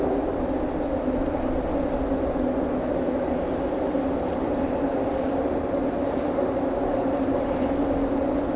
Almada, Portugal - Bridge cars and birds
Sounds of cars crossing the Tagus (tejo) river through bridge, a train and nearby birds. Recorded with a MS stereo set (AKG CK91/94) into a Tascam dr-70d.
18 March 2015, 11:42